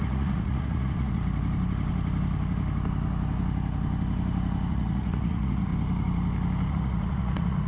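Yamaha MT-10's crossplane inline-four engine idling steadily through an Akrapovic exhaust.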